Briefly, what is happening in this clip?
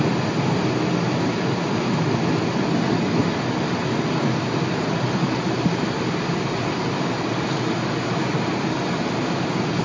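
Steady road and engine noise inside a moving car's cabin.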